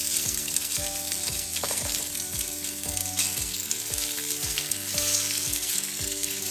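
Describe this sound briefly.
Onion, ginger and crabstick pieces sizzling in hot oil in a stainless-steel wok while being stirred with a spatula.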